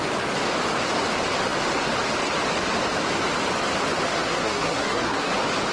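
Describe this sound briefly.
Steady rush of fast-flowing river water, an even hiss with no breaks or changes.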